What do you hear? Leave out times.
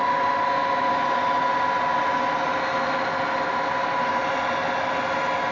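Gambin 11M universal milling machine running: a steady machine hum with a high, even whine, and a few faint scattered clicks.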